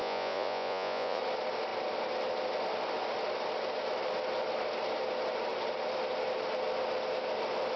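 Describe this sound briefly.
A bank of small froth flotation cells running, their impeller drives agitating and aerating copper-ore slurry. The sound is a loud, steady machine drone with a constant hum that does not change.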